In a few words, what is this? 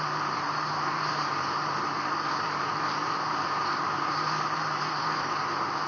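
blender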